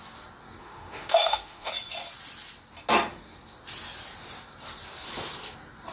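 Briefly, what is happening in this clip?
A metal spoon and a stainless steel cup clinking against each other and against the pan: several sharp, separate clinks.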